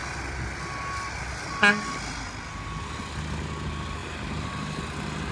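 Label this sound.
backup alarm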